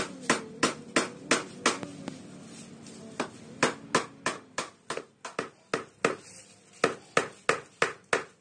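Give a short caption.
Hammer striking a screwdriver driven like a chisel into the cells of an old car battery, to break loose the lead plates.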